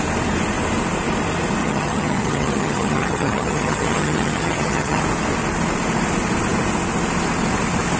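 Sonalika tractor's diesel engine running steadily under way at road speed, heard from the driver's seat with a steady low drone and a haze of road and wind noise.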